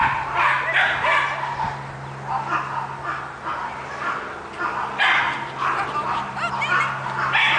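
A dog barking in runs of quick, sharp barks, with a quieter stretch in the middle, over a steady low hum.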